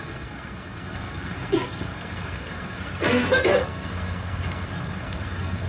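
Mutton kheema with potatoes and peas sizzling gently in a frying pan as it is stirred with a wooden spatula, with a short knock about one and a half seconds in. A brief vocal sound, like a cough or a murmured word, comes about three seconds in.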